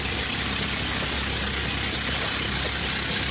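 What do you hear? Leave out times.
The engine of a bangka outrigger boat runs steadily under way, over a rushing hiss of wind and water.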